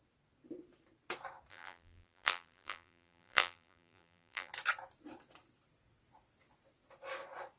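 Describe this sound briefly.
Scattered small clicks, taps and short scrapes from a screwdriver working the screw terminals of a plastic ABB timer relay while the relay is handled and set down on a desk.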